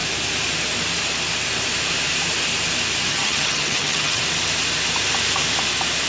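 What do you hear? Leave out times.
A steady, steam-like hiss with a faint low hum beneath it, from the café's equipment.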